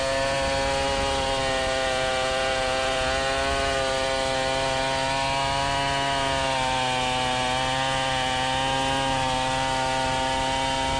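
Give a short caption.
Stihl 070 chainsaw, a big two-stroke, running steadily at full throttle while ripping lengthwise along a log to mill a plank.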